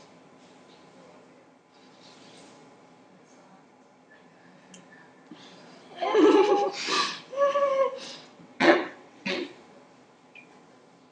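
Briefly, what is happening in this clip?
A person with a mouthful of dry ground cinnamon.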